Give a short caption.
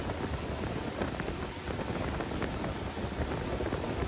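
Wind noise on the microphone over the steady low rumble of a passenger ferry's engines underway.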